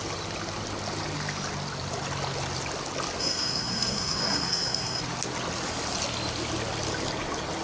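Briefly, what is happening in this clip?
Steady rush of a flowing river.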